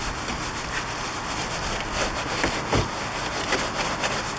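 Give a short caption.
Wheel-washing sounds on a foamed alloy wheel and tyre.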